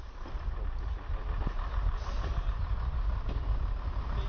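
Diesel heritage train moving past on the adjacent line, a deep, steady engine rumble that grows louder over the first couple of seconds.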